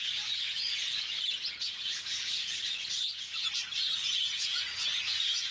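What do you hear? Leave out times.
A dense chorus of many birds calling at once: high-pitched chirps and chatter that overlap continuously without a break.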